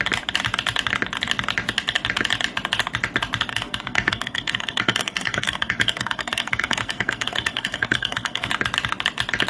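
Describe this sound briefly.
Fast, continuous typing on a mechanical keyboard with stock Gateron Smoothie linear switches in an acrylic top-mount case, no foam and a three-layer tape mod, the keystrokes clicking in a dense, even stream.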